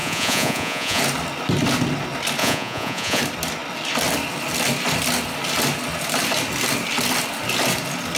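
Hot Wheels Criss Cross Crash track set's battery-powered booster running with a steady low hum, toy cars clattering through it and over the plastic track about twice a second.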